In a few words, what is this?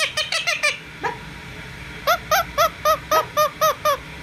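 parakeet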